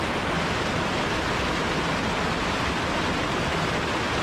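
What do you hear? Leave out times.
Mountain stream water rushing over rocks in a small cascade, a steady, even rush.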